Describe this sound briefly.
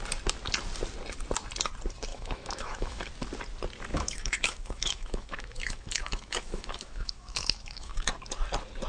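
Close-miked eating of a boiled huozhuzi (partly developed egg): brittle shell being picked off with small cracks and ticks, mixed with biting and wet chewing.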